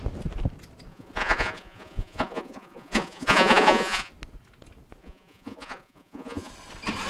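Cordless drill/driver running in about four short bursts, backing out the quarter-inch screws at the corners of a refrigerator freezer's back panel; the burst about three and a half seconds in is the loudest, and the last one rises then falls in pitch as the motor spins up and stops. Light clicks and handling knocks come between the bursts.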